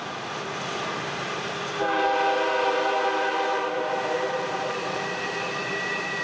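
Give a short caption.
Norfolk Southern diesel locomotives sounding the horn in a long, long, short, long pattern, the grade-crossing signal, as they approach and pass close by. After the horn comes the steady rumble of engines and wheels on the rails, with thin high wheel squeals as the coal cars roll past.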